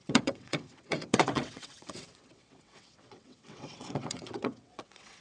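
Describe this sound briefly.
Broken bricks being taken from a truck's wooden cargo bed and thrown down.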